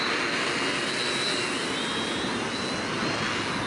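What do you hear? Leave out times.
Tarot T810 hexacopter's six 320 kV motors and 15-inch carbon propellers buzzing in flight over a steady high whine.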